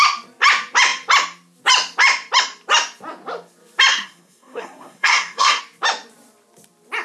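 Puppy play-barking: a run of about sixteen short, sharp yaps in quick clusters of three to six with short pauses between, then a single last yap near the end.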